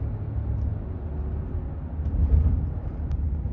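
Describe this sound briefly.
Road noise inside a moving car on a highway.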